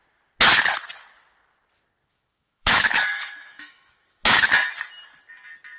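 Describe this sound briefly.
Shotgun fired repeatedly.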